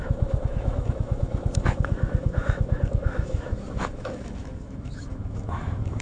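Motorcycle engine running with a steady low thumping beat as the bike rolls slowly over a rough gravel road, with a few sharp knocks from the rough surface. The beat smooths into a steadier, louder rumble near the end.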